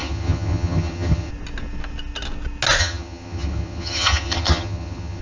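Plastic clicks and knocks from a Dell Inspiron 8000 laptop's slim CD drive tray being handled: pulled open at the start, a CD laid onto it about 2.5 s in, and the tray pushed shut with two clicks near the end.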